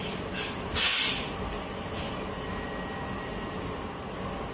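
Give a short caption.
Portable induction hob beeping.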